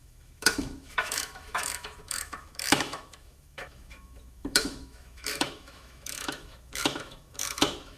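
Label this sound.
ratchet wrench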